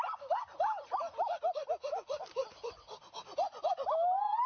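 A dog whimpering and yelping in a rapid string of short high-pitched cries, four or five a second, then one longer drawn-out whine near the end.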